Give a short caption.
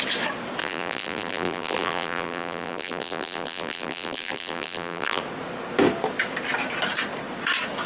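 Foil and paper cupcake liners crinkling as they are pulled apart and pressed into a metal muffin pan, including a quick run of crinkles early on. A few sharp clanks of metal bakeware come through as the pan and the steel mixing bowl are handled.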